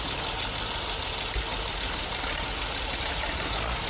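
Dutra tractor's diesel engine running steadily with a deep low rumble, and a single short knock about one and a half seconds in.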